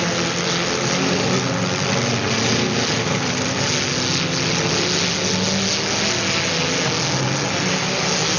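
Several compact demolition derby cars' engines revving together as the cars shove against each other in a tight pack, their overlapping pitches wavering up and down.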